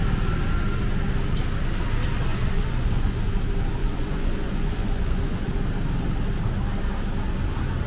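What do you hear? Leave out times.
Steady street traffic noise: motor vehicles running past, with a heavy low rumble.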